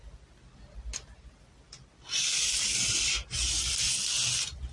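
Marker pen drawing on pattern paper: two long scratchy strokes of about a second each, starting a little over two seconds in, after a couple of faint taps.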